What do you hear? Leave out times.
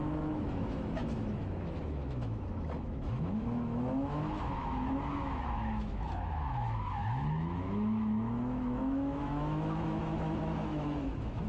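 Race car engine heard from inside the cockpit at full competition pace, revs climbing and falling again and again.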